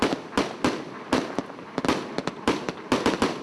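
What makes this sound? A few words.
firework cake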